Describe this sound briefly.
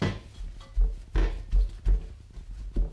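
Paper towels crinkling and being patted and pressed onto a soaked cured beef brisket on a sink draining board to dry it, with a run of dull thumps and rustles as the meat and towels are handled.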